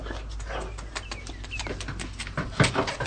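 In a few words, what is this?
goat hooves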